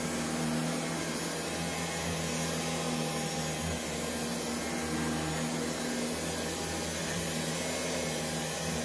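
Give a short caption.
Old upright vacuum cleaner motor running steadily while pushed back and forth over carpet, powered from an APC BVN900M1 battery backup running on battery.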